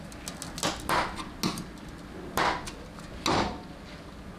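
Screwdriver tip clicking against small steel retaining rings and repair sleeves on a steel transmission separator plate as the rings are pushed into the sleeves' grooves: about five sharp metallic clicks spread over three seconds, the last ones the loudest.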